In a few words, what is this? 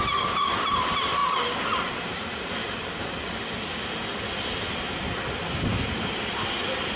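steam locomotive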